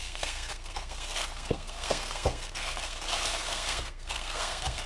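Tissue paper rustling and crinkling as a package is unwrapped by hand and its tape peeled off, with a few soft knocks in between.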